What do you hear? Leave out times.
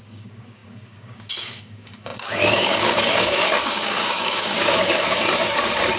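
Electric hand mixer beating cocoa cake batter in a glass bowl.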